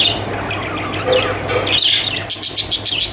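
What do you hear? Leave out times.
A group of budgerigars chirping and chattering in short, busy calls, with stretches of fast rattling trills. A steady low hum runs underneath.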